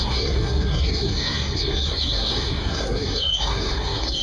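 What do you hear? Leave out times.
Many caged songbirds chirping and trilling at once in a dense, continuous chorus of short, high calls.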